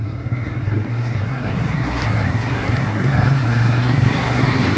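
Motorcycle engine running close by: a steady, low, rapidly pulsing throb, with a rush of higher noise joining about one and a half seconds in.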